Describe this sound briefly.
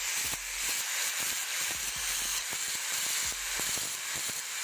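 Angle grinder grinding down the fresh weld joining two steel bicycle headset cups: a steady harsh grind, strongest in the high range, with many small knocks and clicks throughout.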